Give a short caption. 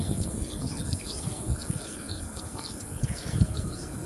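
Small birds chirping over and over, quick rising chirps with a few lower calls now and then, over low, irregular thumps and rumble.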